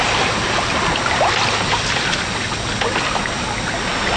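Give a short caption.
Water splashing and sloshing against a sailboat's hull while it is under way in choppy water, with wind buffeting the microphone and a faint low steady hum underneath.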